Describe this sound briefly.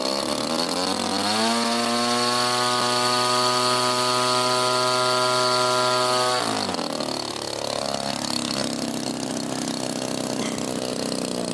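Nitro glow engine of a large Ultra Stick RC model plane running on the ground.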